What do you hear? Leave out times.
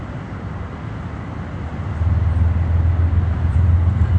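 Rumble of approaching diesel locomotives, not yet in sight, growing louder.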